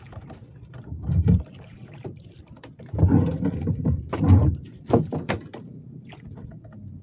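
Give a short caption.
Scattered knocks and rustles from baiting a hook with squid strips by hand on a small boat's wooden deck, several short handling noises with quiet gaps between them.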